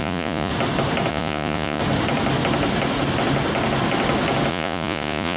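Steam launch's engine running, with an even, quick ticking of about five beats a second over a continuous hiss of steam escaping from its lowered funnel.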